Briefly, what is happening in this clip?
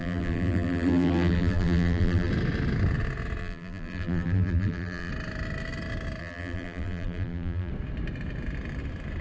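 Dirt bike engine running at speed, heard from the rider's own bike over a constant rush of wind noise.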